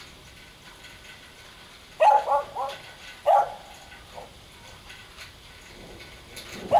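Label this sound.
dog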